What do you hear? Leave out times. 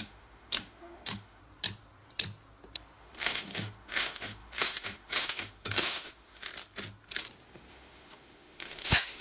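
Slime being handled, heard close up: a fast run of sticky pops and clicks as a hand presses glossy slime.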